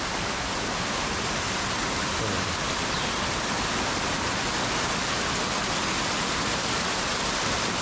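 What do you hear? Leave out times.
Small mountain waterfall, its water tumbling in several cascades over boulders into a rocky pool.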